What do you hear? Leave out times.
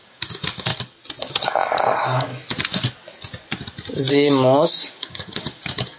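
Typing on a computer keyboard: an irregular run of key clicks as words are typed.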